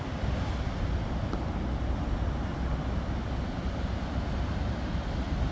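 Steady roar of the Paterson Great Falls of the Passaic River running high after a storm, water pouring over the falls and churning in the gorge below, with wind buffeting the microphone in a low, fluttering rumble.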